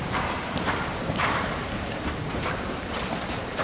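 Hoofbeats of a ridden horse striking the soft footing of an indoor arena, an uneven series of thuds with a few louder strikes.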